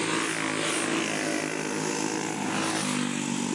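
Racing go-kart engines buzzing at high revs as the karts pass close by, with another kart's engine note coming in louder about two and a half seconds in.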